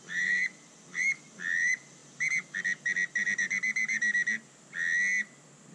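Five-in-one duck whistle blown with a hummed, vibrating voice: mallard drake whistles. Several separate buzzy whistled notes, then a quick run of short peeps, then a longer note near the end.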